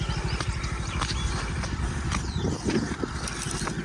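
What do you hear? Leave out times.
A motorcycle engine running steadily.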